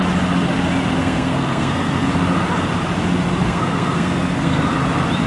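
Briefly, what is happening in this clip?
A steady low mechanical hum, even throughout.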